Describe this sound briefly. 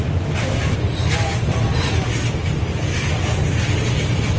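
Steady low rumble of a busy restaurant kitchen's background noise.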